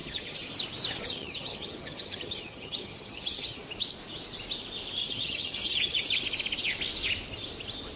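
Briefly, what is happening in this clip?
Songbirds singing: phrase after phrase of fast, high trills and chirps with short gaps between, over a faint steady outdoor hiss.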